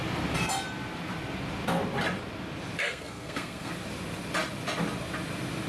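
Steady kitchen background noise with scattered light clinks and knocks of dishes or utensils, a few of them a second or so apart.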